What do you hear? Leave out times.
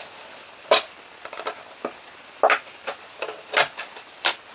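Thin plastic bottle clicking and crackling irregularly as it is handled and worked, with holes made in it and copper tubing pushed through them.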